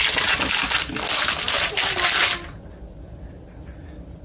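Parchment baking paper crinkling and crackling as a frozen Nutella disc is peeled off it, stopping after about two and a half seconds.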